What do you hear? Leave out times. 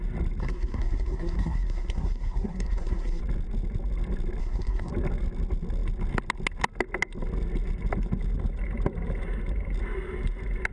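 Mountain bike riding fast down a gravel dirt trail: a steady rumble of tyres and wind on the bike-mounted camera, with frequent clicks and rattles of the bike over stones.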